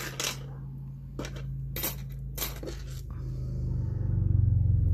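Metal costume jewelry clinking and tapping as a gold-tone chain bracelet is picked up and handled: a handful of light clicks over the first three seconds or so. A steady low hum runs underneath and grows louder near the end.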